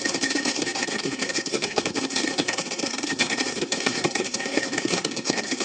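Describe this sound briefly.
Toy Tide washing machine running in its cardboard packaging, its drum spinning with a loud, steady rapid rattle and a thin, steady high whine.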